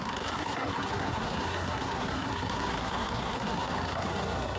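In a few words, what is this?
tractor engine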